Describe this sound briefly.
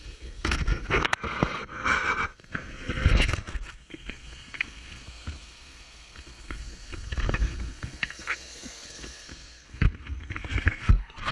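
Handling noise from a camera in a waterproof case: scattered knocks and thumps with rubbing and scraping as it is carried and moved around.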